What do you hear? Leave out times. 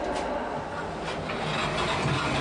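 OTIS Gen2 lift car at a stop: sliding doors moving, with clicks and knocks from the door mechanism.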